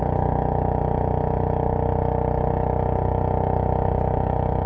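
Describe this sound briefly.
Royal Enfield Bullet 500's single-cylinder engine running steadily under way, heard from the rider's seat.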